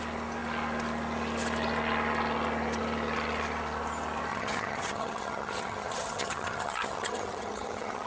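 Distant Class 56 diesel locomotive, with its Ruston-Paxman 16-cylinder engine, running as it approaches with a coal train, heard as a steady low drone. A single sharp clank sounds about six and a half seconds in.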